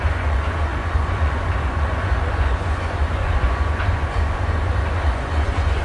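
Passenger train coaches rolling slowly away over curved station switches: a steady low rumble, with a faint thin wheel squeal that fades out about halfway.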